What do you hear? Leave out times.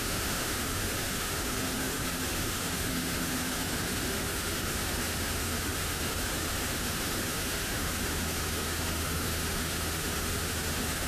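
Steady rushing of water from the enclosure's fountain or waterfall, an even hiss that does not change.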